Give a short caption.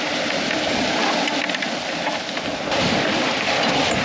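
Wind on the microphone and water rushing along the hull of a sailboat under way downwind, a steady noise. A few sharp clicks come through it.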